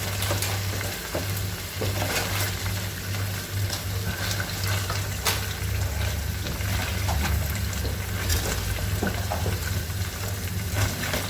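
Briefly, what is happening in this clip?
Tuna-cauliflower balls sizzling in tomato sauce in a pan as they are turned over with plastic tongs, with frequent light clicks and knocks of the tongs against the balls and pan, over a steady low hum.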